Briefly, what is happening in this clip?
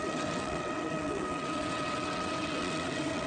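Jet aircraft engines idling: a steady high whine of several held tones over an even rushing hum.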